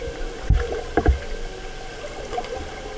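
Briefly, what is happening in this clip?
Swimming pool heard from under the water.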